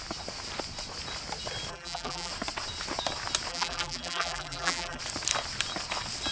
Corfu, Greece - Blind Soundwalk in Vidos Island
Record by: Alex and Eleni